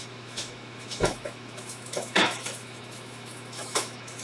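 Several knocks and clacks of hard objects being handled and set down, the loudest a sharp clack about two and a half seconds in.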